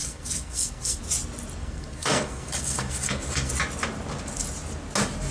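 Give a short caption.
Small hand brush scrubbing dismantled circular-saw parts in a tray of cleaning liquid: a scratchy rubbing with many light clicks, and now and then a sharper clink as a metal part knocks against the tray or another part.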